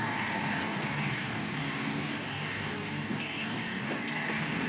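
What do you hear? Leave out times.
Outboard motor running steadily under way, with water rushing along the boat's hull. A few short sharp knocks cut through.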